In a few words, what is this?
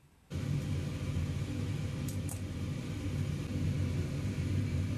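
gas stove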